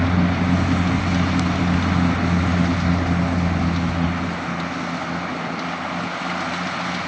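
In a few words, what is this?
combine harvester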